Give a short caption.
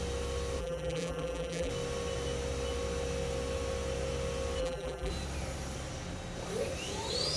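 Haas VF-3SS vertical machining center's spindle running with a steady whine.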